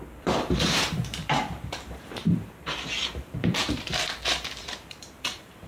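A crinkly foil wrapper tied to a string rustling and scraping over a carpet as a cat pounces on it and bats it, in irregular bursts with a few soft thuds.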